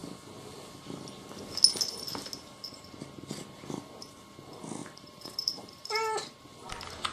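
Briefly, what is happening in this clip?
A cat purring softly.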